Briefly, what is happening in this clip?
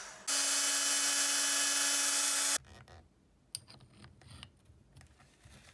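Makita 6270D 12 V cordless drill's motor and gearbox running in a series of trigger pulls: a few free runs that spin up and wind down, and short blips.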